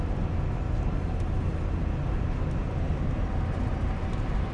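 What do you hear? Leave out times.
Steady road and engine noise heard from inside the cabin of a moving vehicle: an even low rumble that holds at one level.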